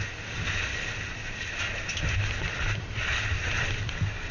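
Rustling and knocking from a caver's oversuit and gear as they move along a rope through a rock passage, with irregular low bumps and a few clicks.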